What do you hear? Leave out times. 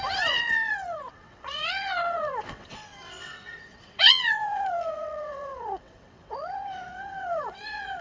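A cat meowing over and over.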